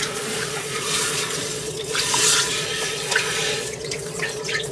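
Kitchen tap shut off right at the start, then a cast-iron Dutch oven lid scrubbed with a metal scrubbing pad in the sink: wet scraping, splashing and dripping, with a short splash about halfway and a sharp click near the end.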